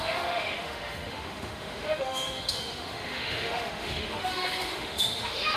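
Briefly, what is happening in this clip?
Indoor basketball game: a basketball bouncing on the hardwood court and sneakers squeaking sharply several times, over indistinct voices of players and spectators echoing in a large gym.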